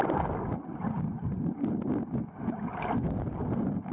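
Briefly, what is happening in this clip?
Underwater noise of moving water with the steady hum of a boat motor running in the water.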